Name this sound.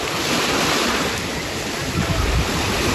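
sea waves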